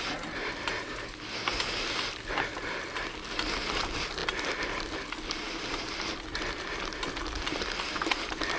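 Bicycle riding noise: a steady rushing sound with many scattered clicks and rattles.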